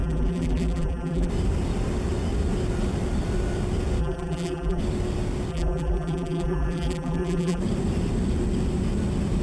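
Steady low background rumble of distant machinery, with a constant faint hum.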